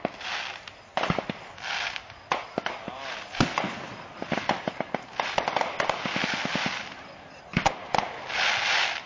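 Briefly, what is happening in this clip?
Aerial firework shells bursting.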